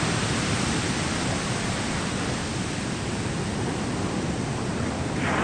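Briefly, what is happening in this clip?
Ocean surf washing onto a sandy beach: a steady rush of waves.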